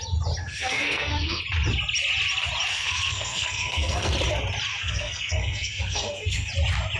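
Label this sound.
birds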